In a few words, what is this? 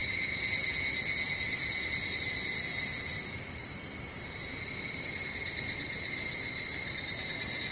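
cicada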